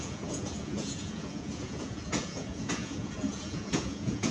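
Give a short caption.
Passenger train moving slowly alongside the platform, with a steady rumble.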